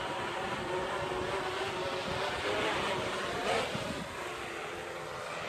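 Parrot Bluegrass quadcopter's electric motors and propellers buzzing overhead as it comes in to land, a steady hum made of several tones.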